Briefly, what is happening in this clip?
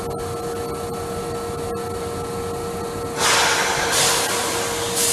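A Seibu 2000 series electric train standing at the platform: a steady electrical hum with a clear tone.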